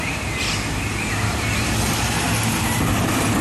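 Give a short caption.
Outdoor ambience with faint bird chirps over a steady background hum.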